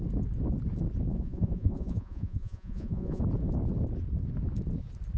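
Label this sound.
wind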